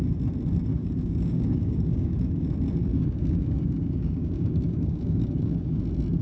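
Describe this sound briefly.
Boeing 777 engines at takeoff thrust heard from inside the cabin: a loud, steady, deep rumble through the takeoff roll and climb-out.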